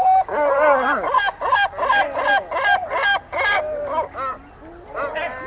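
Great black-backed gull giving its deep, loud long call: a drawn-out opening note, then a rapid series of short calls at about three a second that fade away, with another call starting near the end.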